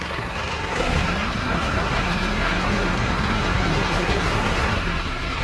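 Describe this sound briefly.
Tractor engine running and pulling on a chain hooked to a dozer blade, trying to jerk a seized blade mount loose.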